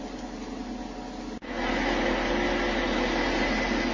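Crane engine running steadily while it holds a load on its slings. About one and a half seconds in there is a sudden cut, after which the engine is louder, with a thin steady whine over it.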